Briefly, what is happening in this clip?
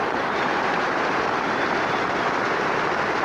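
A large crowd applauding steadily, a dense, even clatter of many hands clapping.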